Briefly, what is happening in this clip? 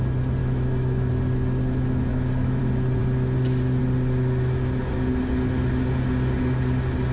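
Twin Pratt & Whitney PT6A turboprops of a Beechcraft King Air at takeoff power, heard from the cockpit: a steady deep propeller drone with a steady high turbine whine.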